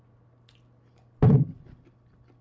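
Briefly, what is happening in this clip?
A person chewing and biting into a burger topped with raw soybean sprouts, close to the microphone: soft, irregular mouth clicks and crunches.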